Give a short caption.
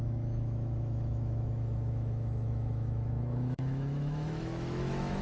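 Subaru WRX with a swapped-in STI turbocharged flat-four, heard from inside the cabin.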